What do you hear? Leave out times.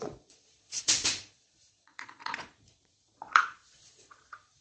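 Irregular knocks, scrapes and clatters of air compressor assembly: a wooden block slid under the steel tank on a concrete floor and a plastic wheel picked up.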